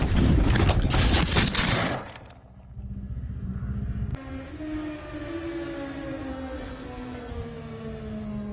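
Kawasaki Z1000J crashing when its front tyre slips at about 100 km/h, heard from the onboard camera: loud scraping and rushing noise of the bike sliding down the track for about three seconds, then it breaks off. After that, a steady droning sound slowly falls in pitch.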